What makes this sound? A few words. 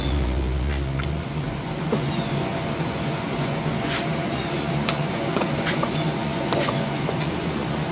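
machinery hum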